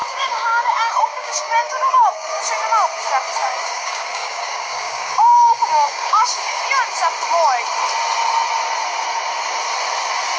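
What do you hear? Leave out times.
Yellow NS double-deck electric train pulling out of the platform and gathering speed, its drive giving a whine that rises slowly in pitch.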